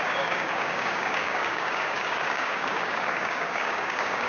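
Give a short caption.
Audience applauding steadily, with voices calling out from the crowd now and then.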